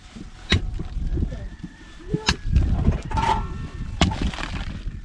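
Three sharp, heavy blows at an even pace, about one every two seconds, over a low rumbling background.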